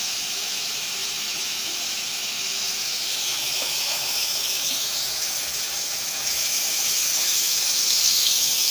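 Onion-tomato masala sizzling in oil in a frying pan as a whole cow brain is slid in and pushed about with a wooden spoon. A steady hiss, growing a little louder in the second half.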